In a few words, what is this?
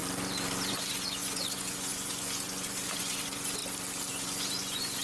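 toy motor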